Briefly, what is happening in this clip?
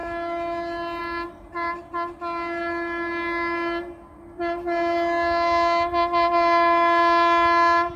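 Indian Railways Janshatabdi express train's electric locomotive horn, sounding long steady blasts broken by many short gaps as the train approaches on a curve.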